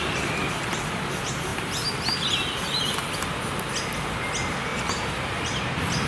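Birds chirping over steady outdoor noise as a miniature live steam locomotive and its goods wagons roll past on the track.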